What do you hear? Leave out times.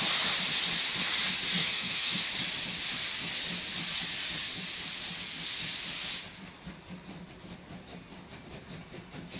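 Steam locomotives starting a heavy train, their steam hissing loudly and venting.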